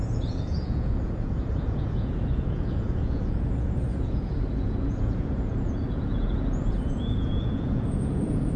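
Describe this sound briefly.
Outdoor city ambience.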